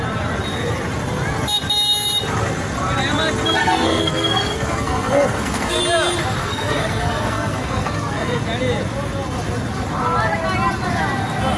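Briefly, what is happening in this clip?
Street crowd chatter over traffic noise at a jammed road junction.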